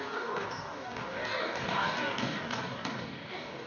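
Basketball being dribbled and bounced on a hardwood gym floor in short repeated knocks, under the voices of spectators and players in the gym.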